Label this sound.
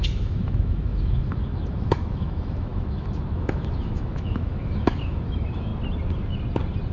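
tennis ball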